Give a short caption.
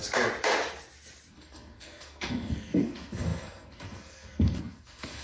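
A man breathing hard in short, irregular exhalations and vocal sounds between lifting sets.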